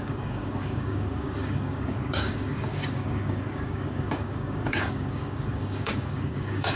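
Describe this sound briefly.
A metal bowl and utensil clinking and knocking as the rest of the ingredients are scraped into a plastic food-chopper bowl.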